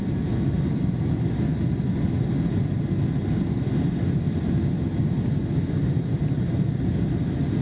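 Steady cabin roar inside a Boeing 747-400 climbing out after takeoff: the engines and the airflow over the fuselage make a dense low rumble with a few faint, steady high whines above it.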